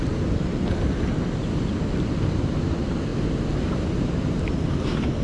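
Wind buffeting the microphone: a steady low rumble with a few faint ticks.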